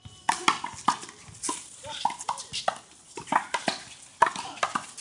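Handball rally on a one-wall court: a run of quick, irregular sharp smacks as the ball is struck by hand and rebounds off the wall and ground, with players' shoes scuffing on the court between hits.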